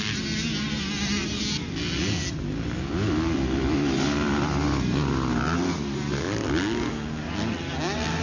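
Motocross bikes' engines revving up and easing off as they race round a dirt track, with several engines overlapping and their pitch climbing and dropping over and over.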